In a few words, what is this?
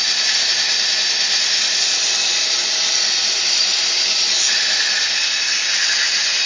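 bandsaw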